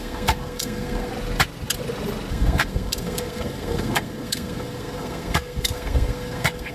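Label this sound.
desoldering pump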